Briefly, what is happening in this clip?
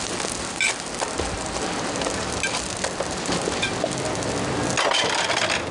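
Hotteok frying on an oiled flat griddle, a steady sizzle with repeated sharp metallic clinks as stainless-steel presses and dome lids are set down on the hot plate.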